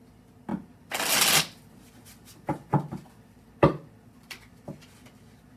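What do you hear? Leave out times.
A deck of tarot cards shuffled by hand.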